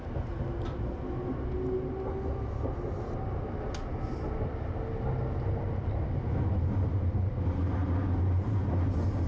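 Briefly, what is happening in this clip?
Sōbu Line local electric commuter train accelerating away from a station, heard from inside the car.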